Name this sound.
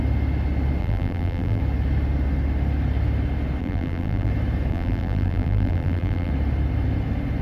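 diesel truck engine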